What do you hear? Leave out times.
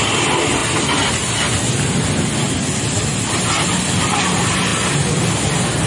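Steady hiss of a pressurised water jet from a hose nozzle spraying a car's wheels and underbody, with a low steady hum underneath.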